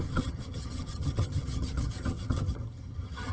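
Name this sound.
steel wool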